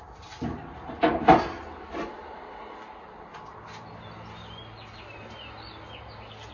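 Steel drum smoker lids and parts clanking as they are handled: a few knocks, the loudest about one and a half seconds in. Then a steady low hum sets in, with birds chirping.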